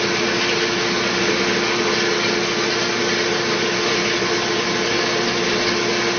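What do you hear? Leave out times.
CNC milling machine side-roughing a metal block with a long end mill: the steady whine of the spindle and cut under the hiss of mist coolant spray.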